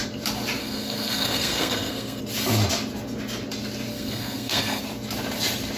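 Plastic sheeting crackling as it is cut and pulled with a razor knife that is kind of dull, with a few sharp snaps and clicks, the loudest about four seconds in.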